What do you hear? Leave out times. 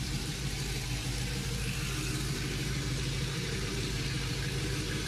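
Cammed 5.3-litre V8 of a Chevy Silverado idling loudly through long-tube headers with the exhaust left open and no mufflers, its idle choppy from the cam.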